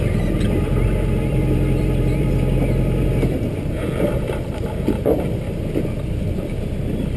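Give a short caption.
A sailboat's inboard engine running at low revs, a steady low hum.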